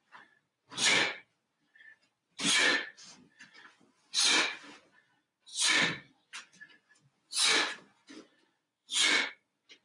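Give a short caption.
A taekwon-do practitioner's sharp, hissing exhalations, one with each movement of the pattern.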